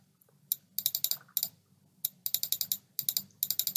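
Computer mouse button clicked in quick runs of a few to about eight clicks at a time, with short pauses between, stepping a number field down one notch per click.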